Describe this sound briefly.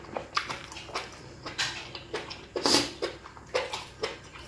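A person eating close to the microphone: wet, irregular chewing and mouth-smacking clicks as she chews stir-fried seafood suki noodles.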